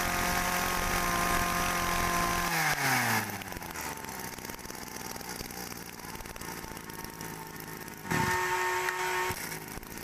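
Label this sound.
brush cutter engine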